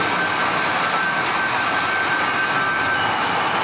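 Small kiddie track-ride train cars rolling along a tubular steel rail track: a steady, even noise of wheels running on the rails. A thin high tone runs over it and stops about three seconds in.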